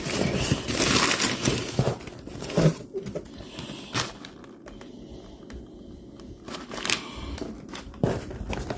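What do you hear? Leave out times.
A cardboard shipping box being opened by hand: flaps pulled and bent open and crumpled brown packing paper rustled and crinkled, in irregular sharp rips and rustles.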